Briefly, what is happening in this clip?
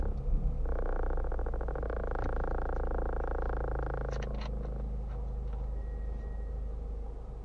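Road and engine rumble inside a moving car, with many small knocks and rattles from the cabin over the road surface.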